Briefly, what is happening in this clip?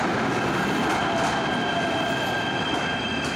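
Light rail train running through a subway tunnel with a steady rumble.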